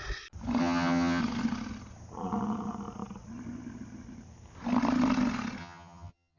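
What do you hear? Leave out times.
A run of animal calls. First a brown bear gives several long, low growls and roars.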